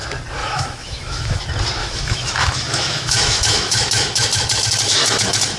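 Paintball markers firing rapidly: a string of sharp pops, about eight to ten a second, starting about halfway through and running for over two seconds, over a low rumble.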